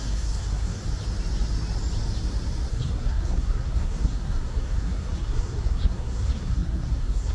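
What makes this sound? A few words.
cicadas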